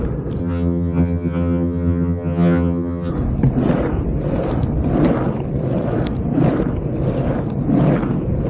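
Longboard wheels rolling on asphalt. The rumble swells every second or so as the rider carves and pumps through turns on a loose Waterborn surf-skate adapter, with scattered light clicks between the swells.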